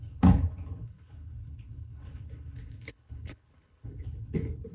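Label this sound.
spray bottle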